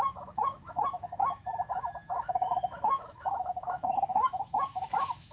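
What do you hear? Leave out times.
White-breasted waterhen calls.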